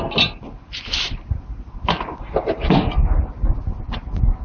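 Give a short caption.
Irregular metal clanks and knocks, some with a brief metallic ring, as a cast iron brake disc rotor is handled and slid onto the front wheel hub studs.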